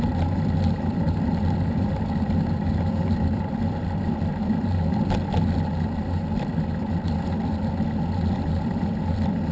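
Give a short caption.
Steady wind rumble buffeting an action camera's microphone at speed on a downhill road, with the hiss of tyres on asphalt.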